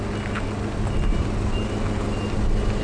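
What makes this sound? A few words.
SUV engine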